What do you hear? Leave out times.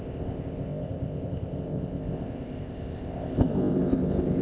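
Wind buffeting the microphone of a helmet-mounted GoPro on a moving bicycle: a steady low rumble that swells louder several times.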